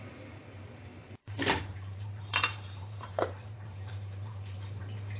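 Metal cookware knocking and clinking: three knocks about a second apart, the middle one a ringing metallic clink, as the aluminium momo steamer pot is handled, over a steady low hum.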